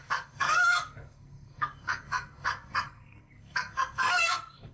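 Brown hens clucking and cackling: short clucks with a longer drawn-out call about a second in and again near the end, over a low steady hum.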